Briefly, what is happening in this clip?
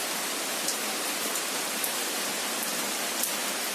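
Steady rain falling on trees: an even hiss with faint scattered drop ticks.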